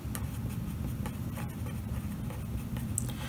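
A marker writing a word on paper: faint, soft scratchy strokes over a low steady room hum.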